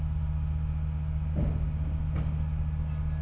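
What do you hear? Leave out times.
Truck-mounted boom crane's engine running steadily to drive its hydraulics during a lift, a constant low drone. Several sharp knocks break through now and then.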